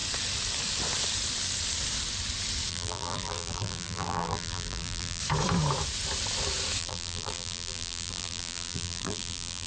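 Giant river prawns (cherabin) and red claw crayfish sizzling in butter in a frying pan, a steady high sizzle. Tongs and the pan clatter against the shells in a few bursts around the middle as the shellfish are turned and the pan is shifted. The sound cuts out briefly near the end.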